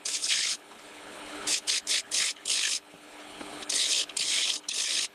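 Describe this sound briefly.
Roughing gouge cutting a spinning pear-wood blank on a small wood lathe, the cuts coming in repeated bursts over the steady hum of the lathe motor.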